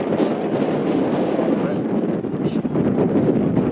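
Wind buffeting the camera microphone, a steady rush, with a murmur of voices beneath it.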